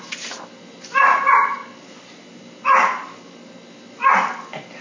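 Short, sharp animal calls repeated four times, about a second and a half apart, the second one doubled.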